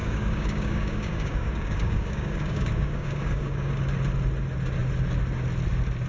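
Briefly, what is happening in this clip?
Diesel engine of an Eicher-built Massey Ferguson 1102 tractor running under way, heard from inside the cab as the tractor drives along. The engine note is steady, with a few small shifts in pitch and level.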